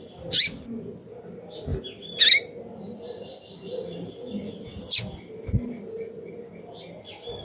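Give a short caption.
Female double-collared seedeater (coleiro) calling.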